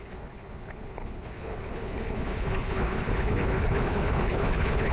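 Steady outdoor noise at a nest-camera microphone, with a faint, even buzz through it, swelling gradually louder. Two faint ticks come about a second in.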